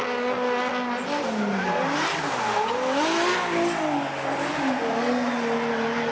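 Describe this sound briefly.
Two drift cars' engines revving hard through a tandem drift, their pitch repeatedly climbing and dropping with throttle and gear changes. Tyres squeal and skid beneath.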